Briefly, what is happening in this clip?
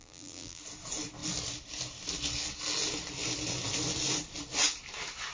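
Masking tape being peeled off card.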